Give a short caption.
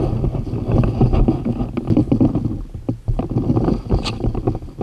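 Muffled, continuous rubbing and knocking of a bow-mounted camera being carried through woodland, full of small irregular bumps.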